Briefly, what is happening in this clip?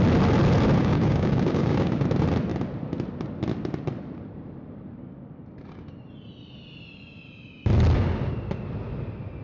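Daytime fireworks finale.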